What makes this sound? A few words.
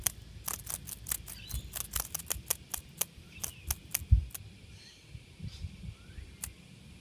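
cicada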